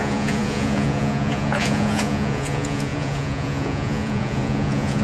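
A steady low hum in the room, with two short scratchy metallic ticks about one and a half seconds in and a few fainter ones after, as stainless safety wire is worked through the drilled bolt heads of a brake rotor hat.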